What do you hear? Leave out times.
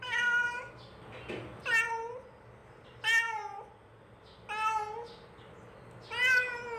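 A cat meowing over and over.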